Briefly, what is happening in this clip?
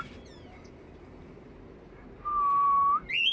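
Cockatiels whistling.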